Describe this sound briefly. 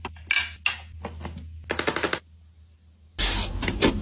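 Close-up taps and clicks of small plastic and paper toy pieces being handled and set down, many sharp ticks in quick succession.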